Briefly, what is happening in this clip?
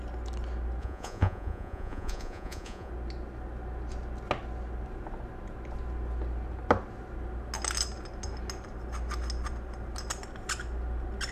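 Scattered small metal clicks and clinks as the parts of a copper Timesvape Dreamer mechanical vape mod are handled, unscrewed and threaded together, with a steady low hum underneath.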